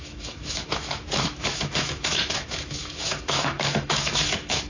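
Deck of tarot cards being shuffled by hand: a run of irregular soft clicks and taps as the cards slide and knock together, with a few sharper snaps.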